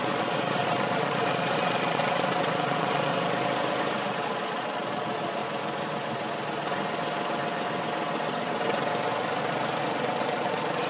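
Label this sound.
tractor engine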